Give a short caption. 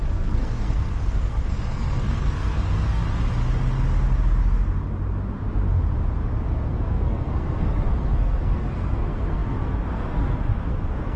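Car driving in city traffic: a steady low rumble of engine and road noise.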